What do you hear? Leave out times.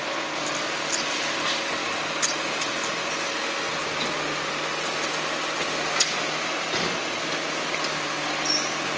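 Garbage truck engine running steadily, with a few sharp clicks.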